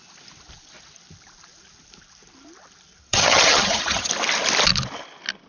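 Water lapping faintly around a small duck boat as it is towed through shallow flooded timber, with light ticks and knocks. About three seconds in, a sudden loud rushing noise with a few knocks starts and lasts under two seconds.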